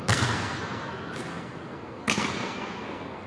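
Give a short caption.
A football being kicked and hitting hard surfaces in a large, echoing covered court: over a dozen sharp thuds at irregular intervals, each ringing out in a long reverberant tail.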